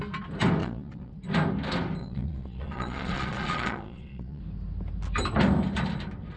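Scattered metallic clicks and knocks as the car's wheel tie-down is worked loose on the trailer deck, with voices talking and a steady low hum underneath.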